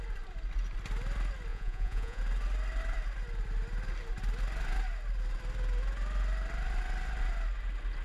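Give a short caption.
Drift kart motor revving up and down over and over.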